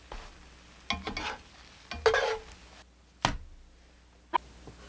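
Scattered light scrapes and clicks of a utensil against a nonstick frying pan as a thin egg sheet is turned, with one sharper knock about three and a half seconds in.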